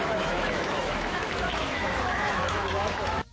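Crowd of many people talking at once, voices overlapping, with a low rumble underneath; the sound cuts out abruptly just before the end.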